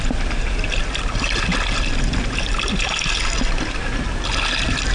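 River water lapping and trickling right against a camera riding at the surface, with small splashes.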